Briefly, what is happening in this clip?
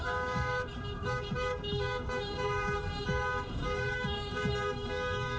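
Several car horns sounding together almost without pause, held for long stretches with short breaks, over engine and road noise: the celebratory honking of a slow-moving wedding convoy.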